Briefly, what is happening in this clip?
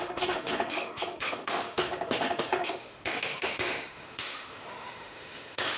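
Steel spoon stirring potato filling in a metal kadai, knocking and scraping against the pan many times, irregularly.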